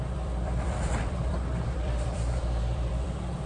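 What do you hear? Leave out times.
Diesel engine of a John Deere tracked excavator running steadily at work, with intermittent cracks and crunches of timber and siding breaking as the machine tears into a wooden house.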